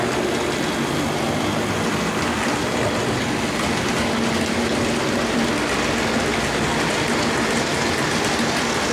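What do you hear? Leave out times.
Vintage OO gauge model trains running on the layout: a steady, dense rattle of metal wheels on track with fine clicks, and the whirr of small electric motors.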